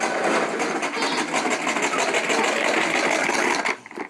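Child's toy push lawn mower clattering as it is pushed along, its wheel-driven mechanism making a rapid run of clicks that stops abruptly as the mower halts.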